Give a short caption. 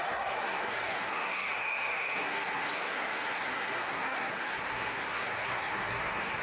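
Concert audience applauding steadily after the final chord, the clapping even and sustained throughout.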